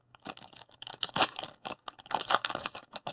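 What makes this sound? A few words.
card pack wrapper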